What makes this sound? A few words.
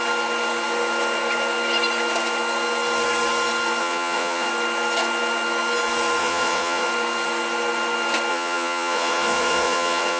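thickness planer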